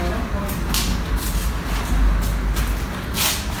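A few soft footsteps and rustles on a hard floor over a low steady rumble.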